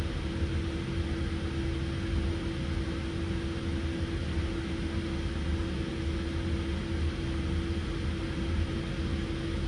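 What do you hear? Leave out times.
Cabin noise of a Boeing 787-8 taxiing, heard through the fuselage beside the wing: a steady low rumble from its GEnx-1B engines at taxi power, with a constant droning tone over it.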